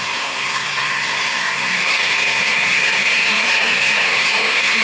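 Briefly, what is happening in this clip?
A few light clicks and knocks as a countertop blender jar is set in place.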